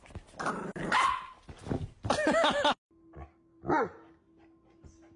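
Dog barking loudly, a rapid string of barks over about three seconds that ends abruptly. After a pause, one short falling call sounds over a faint steady hum.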